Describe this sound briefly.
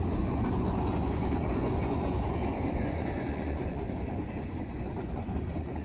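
A CSX mixed freight train rolling past close by: covered hoppers and tank cars go by on steel wheels, making a deep, steady running noise of wheels on rail.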